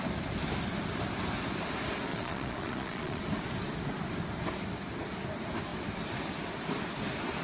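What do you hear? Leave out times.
Ocean surf breaking and washing around horses wading through the waves, with their legs churning the water, heard through steady wind noise on the microphone.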